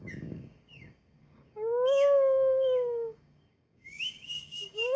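Long, drawn-out canine howls. One steady howl runs about two seconds in for over a second, and another begins near the end. Between them come thin, high, whistle-like howls with short falling slides.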